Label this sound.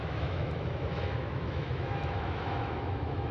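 jet engine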